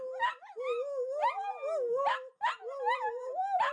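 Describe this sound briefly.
Several small dogs howling together in long, wavering, yodel-like notes that slide up and down in pitch.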